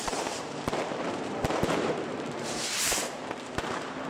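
Fireworks going off: a dense, continuous crackle of many firecrackers and rockets, with several sharp bangs and a brief hissing rush about three seconds in.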